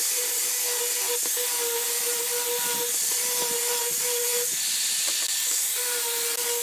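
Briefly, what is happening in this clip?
Angle grinder with a sanding disc running at speed against pine boards: a steady high whine over a rasping hiss.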